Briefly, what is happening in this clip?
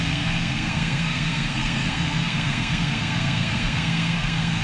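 Weight-shift microlight trike's rear-mounted engine and pusher propeller running steadily in flight, a constant drone with a hiss on top.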